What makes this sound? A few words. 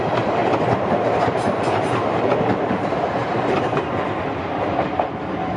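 level crossing, train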